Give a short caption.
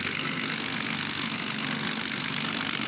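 Zlin Z-326's Walter Minor six-cylinder inverted inline engine running steadily at taxi power.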